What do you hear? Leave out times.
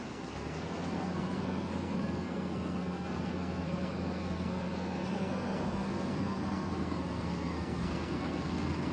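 An engine running steadily close by.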